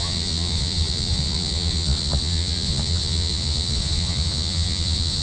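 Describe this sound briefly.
Evening insect chorus.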